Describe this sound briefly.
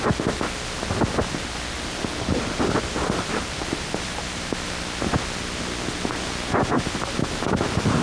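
Irregular clicks and soft knocks, many close together, over a faint steady hum.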